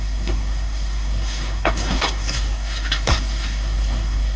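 A handful of sharp small clicks and taps, the loudest about two and three seconds in, from locking forceps being released and set down and a small cast-iron axle box cover being handled on the bench, over a low steady hum.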